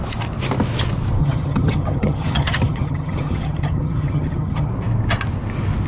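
Small waves lapping and slapping irregularly against a kayak's plastic hull, over a steady low rumble.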